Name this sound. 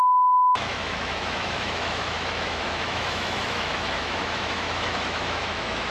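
semi truck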